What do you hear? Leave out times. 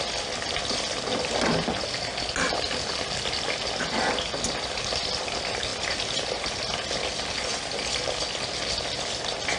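Zucchini slices sizzling steadily as they fry in oil in a steel pan, with a wire whisk stirring béchamel in a stainless steel pot.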